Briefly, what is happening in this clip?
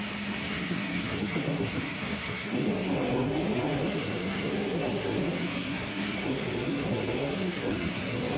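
A marble tile cutting saw running, a steady motor hum and whine with constant machine noise.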